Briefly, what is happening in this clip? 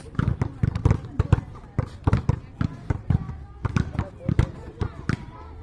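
Volleyballs being hit and bouncing on a dirt court: many sharp slaps and thuds in irregular succession, with players' voices in the background.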